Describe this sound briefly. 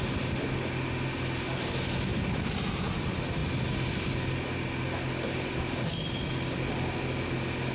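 Go-kart engines idling in a steady drone.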